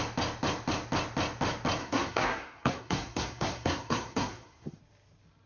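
Small hammer rapidly tapping panel pins into a glued timber box corner, about five quick blows a second, with a brief pause about two and a half seconds in, then stopping.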